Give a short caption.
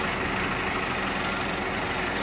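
Hydrema 912ES articulated dump truck's diesel engine running steadily as it manoeuvres onto the rails for hi-rail mode.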